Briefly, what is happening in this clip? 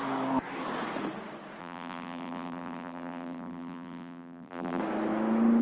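BMW M2 Competition's three-litre twin-turbo straight-six exhaust as the car drives past on a race track, the engine note swelling as it passes and rising in pitch under acceleration.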